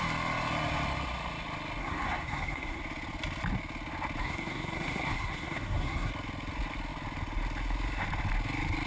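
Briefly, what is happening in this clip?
Dirt bike engine revving up and down as the bike is ridden over a rough trail, with sharp knocks and clatter from the bike over bumps, heard through a handlebar-mounted GoPro.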